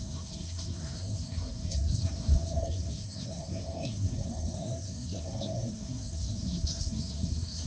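Outdoor pond ambience: small birds chirping here and there against a steady low rumble on the microphone, with four short, slightly falling low calls near the middle.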